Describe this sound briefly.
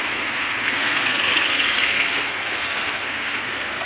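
Steady rushing noise with no clear single source.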